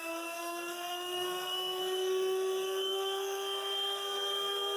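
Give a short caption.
Home-built Tesla-style air turbine with lexan blades spinning at high speed on compressed air: a steady high whine with several overtones that sags a little, holds.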